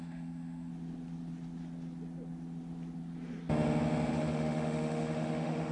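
Motorboat engine running steadily with an even hum. About two-thirds of the way through it suddenly becomes louder and fuller.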